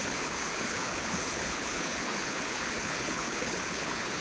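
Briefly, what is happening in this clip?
River water rushing steadily.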